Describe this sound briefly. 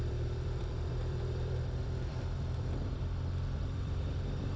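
BMW R1200GS's boxer twin engine running steadily at road speed.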